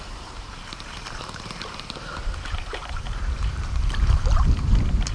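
Low wind rumble on the microphone that swells over the last few seconds and is the loudest thing, over light splashing of a hooked fish thrashing at the water surface.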